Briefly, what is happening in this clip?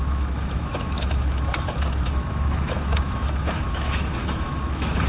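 A few sharp plastic clicks and the rustle of soil as a Bruder CAT toy excavator's arm and bucket are worked by hand, scooping sand and tipping it into a plastic toy dump truck bed, over a steady low background rumble.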